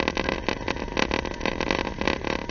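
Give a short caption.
Steady running noise of a moving vehicle heard from inside: a constant rumble with frequent small irregular knocks and rattles.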